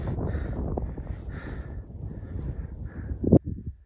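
Wind rumbling on the microphone in uneven gusts, with rustling bursts, ending in a sharp click about three and a half seconds in, after which it goes much quieter.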